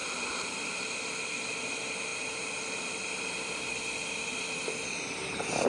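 TIG welding arc hissing and buzzing steadily with a high whine while tacking 316 stainless steel exhaust tubing. A short metallic knock near the end.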